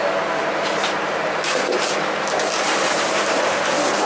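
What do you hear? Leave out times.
Baren rubbed in quick back-and-forth strokes over the back of paper laid on an inked woodblock, taking a print.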